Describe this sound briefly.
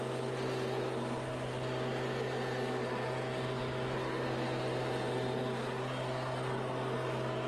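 Handheld Stihl gas leaf blower's two-stroke engine running steadily, with the rush of air from the nozzle as it blows dry leaves.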